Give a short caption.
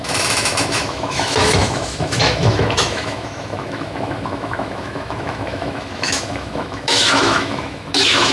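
A kitchen utensil knocks and scrapes against an aluminium wok at scattered moments over a steady low background.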